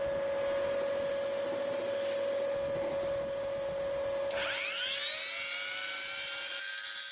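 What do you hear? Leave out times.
Fixtec electric rotary tool running at high speed, its sanding drum grinding rust off a steel sickle blade with a steady high whine.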